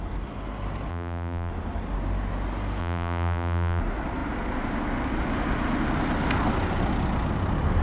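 Street traffic: a motor vehicle passing, its engine and tyre noise swelling gradually to a peak about two-thirds of the way through, over a low steady rumble.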